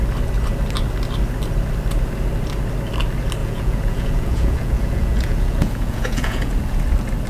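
Kitten purring close to the microphone, a steady low rumble, with scattered small clicks.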